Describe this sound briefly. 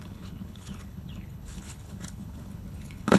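Lumps of charcoal dropped onto a wood fire in a clay stove, clinking and clattering against each other.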